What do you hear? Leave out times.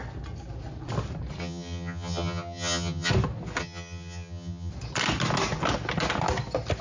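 Kitchen counter handling sounds.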